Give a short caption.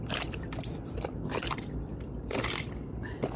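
Knife cutting through a fish's skin and flesh as it is cleaned, a string of irregular crunching clicks over a low steady hum.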